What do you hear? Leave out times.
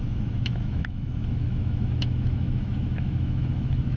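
Steady low drone of a Sterling tandem-axle plow truck's diesel engine and drivetrain, heard from inside the cab while driving, with scattered single sharp ticks and clicks.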